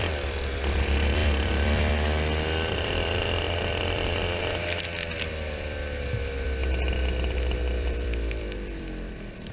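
TKM BT82 100cc two-stroke kart engine heard onboard, revving up over about five seconds, then suddenly backing off and slowly winding down in pitch as the kart slows.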